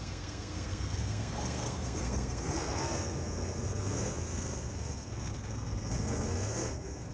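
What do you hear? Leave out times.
Super Late Model dirt-track race car's V8 engine heard from inside the cockpit, running loud and hard with its pitch rising and falling as the throttle comes on and off, with the engines of the cars just ahead mixed in.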